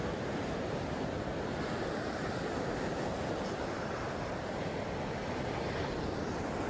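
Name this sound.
ocean waves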